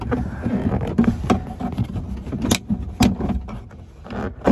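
Plastic center-console trim in a car interior being pulled loose by hand: rustling and scraping with several sharp clicks and knocks as the press-fit clips let go, and a louder knock near the end.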